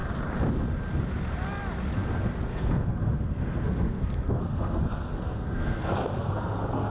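Fire tanker driving along a road, heard from inside the cab: a steady rush of engine, tyre and wind noise.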